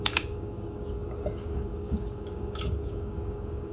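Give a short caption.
Cheddar cheese being grated on a stainless steel box grater.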